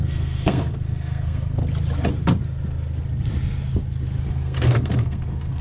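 A boat motor running steadily with a low, even hum, with a few knocks and clatters of fishing gear being handled on the boat's deck.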